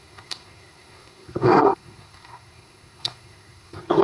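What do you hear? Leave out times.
Kitchen handling sounds as chocolate chunks are picked from a small ceramic bowl and set on muffin batter in a metal muffin tin: scattered faint clicks and rubs.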